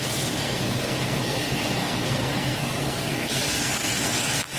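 Kitchen tap running water into a plastic salad spinner bowl to rinse broccoli, a steady gush that gets louder about three and a half seconds in. A short knock comes near the end.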